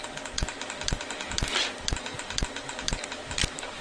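Computer mouse clicking at a steady pace, about two sharp clicks a second, as the scroll arrow is clicked to scroll the drawing down.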